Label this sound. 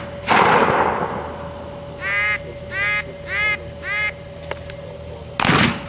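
shotgun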